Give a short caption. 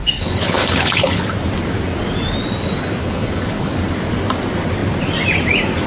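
Small birds chirping steadily in the background.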